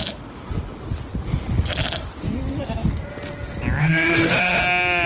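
Zwartbles sheep bleating: one long wavering bleat starting about four seconds in, with a second bleat beginning just as it ends.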